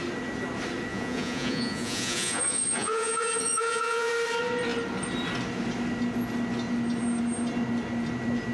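Commonwealth Railways steam locomotive running past with its train; about three seconds in its whistle is blown once, a steady pitched blast lasting about two seconds. After that a steady low drone carries on under the train noise.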